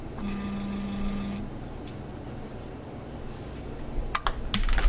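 Stepper motors of a Carbide 3D Shapeoko CNC driving the spindle during a touch-probe cycle to find the work zero: a steady whine from about half a second in to one and a half seconds in, then a few sharp clicks and knocks near the end.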